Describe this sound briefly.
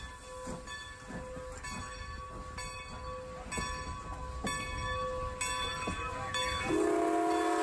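Steam locomotive, the ex-Great Western 2-10-0 No. 90, working a train: its beats grow louder as it approaches.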